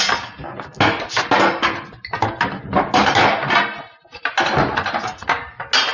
Weapons/Tools Taken off Rack
Sounds of weapons and tools layered to suggest several people gathering tools or weapons off a rack, or some kind of industrial activity.
hoe, Medieval, polearms, spear, Sword, Swords, tools